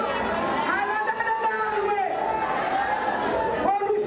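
A woman singing taarab into a microphone, holding long notes that waver and glide in pitch, over a background of chattering voices.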